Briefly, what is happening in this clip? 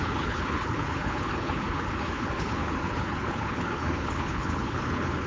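Steady rain outdoors: an even hiss of rainfall, with a few faint sharp ticks of drops.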